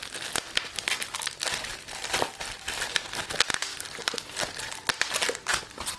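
Plastic bubble wrap being pulled off a cardboard box and crumpled by hand, a dense run of crinkles and crackles that thins out about five and a half seconds in.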